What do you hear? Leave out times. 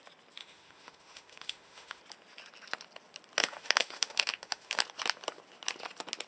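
Plastic blister-card packaging crinkling and crackling as it is handled and turned over.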